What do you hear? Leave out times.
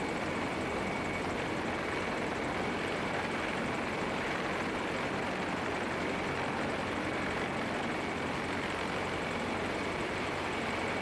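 Heavy transport helicopter running on the ground, a steady loud wash of turbine and rotor noise.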